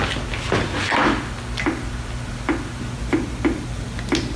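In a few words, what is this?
Geiger counter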